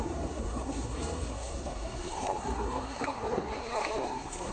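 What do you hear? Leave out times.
Wind rumbling on the microphone.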